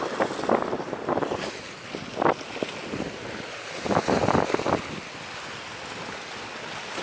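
Waves breaking and splashing on the rocks of a seawall breakwater, with strong gusty wind buffeting the microphone. A few short, louder splashing or handling sounds come in the first five seconds, then a steadier rush of wind and surf.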